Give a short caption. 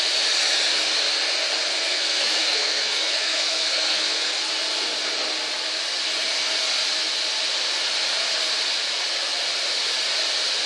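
Hand-held hair dryer blowing steadily at close range, a loud even rush of air with a faint low hum.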